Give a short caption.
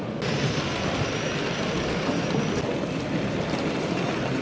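Model train running along a layout's track.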